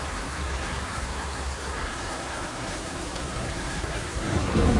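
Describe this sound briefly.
Steady rain with rolls of thunder.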